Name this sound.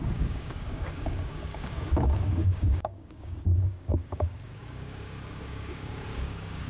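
motorbike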